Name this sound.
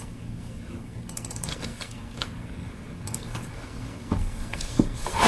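card box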